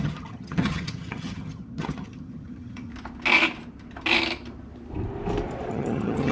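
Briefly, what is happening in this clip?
Handling knocks and rubbing as stiff motocross boots are pushed onto the hoses of a Kendall wall-mount boot dryer.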